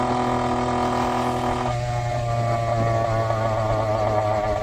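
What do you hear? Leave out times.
An 80cc two-stroke bicycle engine running hard through a newly fitted aftermarket exhaust, very loud, with a steady high-revving buzz at cruising speed.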